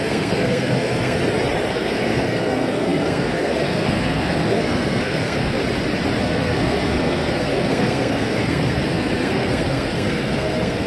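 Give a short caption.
Heavy rain and storm wind making a loud, steady rush of noise.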